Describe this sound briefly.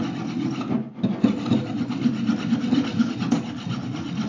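Small hacksaw cutting into the soft brass body of an ABUS 45/50 padlock, steady back-and-forth rasping strokes biting easily into the brass.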